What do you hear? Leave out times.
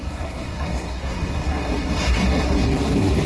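Hiroden Green Mover APEX low-floor tram approaching and passing close by. Its rumble grows louder, and a run of sharp wheel clicks on the rails comes at its loudest.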